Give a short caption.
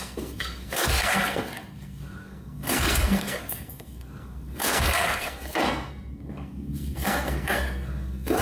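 Recoil pull-starter of a 1998 Arctic Cat 300 ATV pulled several times, cranking the single-cylinder engine hard against compression with a compression gauge fitted.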